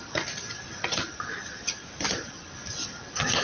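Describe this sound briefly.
Light, irregular clicks and taps of trading cards being handled and swapped by hand, about half a dozen.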